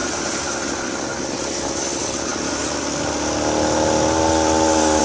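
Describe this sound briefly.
42cc Homelite chainsaw engine powering a motorized bicycle through a friction drive, its revs rising and falling with the throttle.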